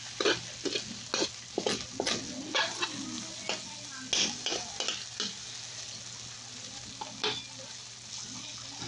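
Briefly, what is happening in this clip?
Metal fork scraping and tapping irregularly against a large aluminium pan while stirring food frying in it.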